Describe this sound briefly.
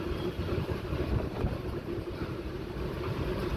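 A WDG3A diesel locomotive's 16-cylinder ALCO engine running with a steady low throb while it hauls a passenger train slowly over a steel rail bridge, with a few sharp clanks a little past the two-thirds mark.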